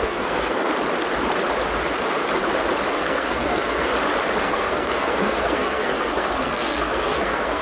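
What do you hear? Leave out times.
Steady rushing babble of a shallow, stony stream running over riffles.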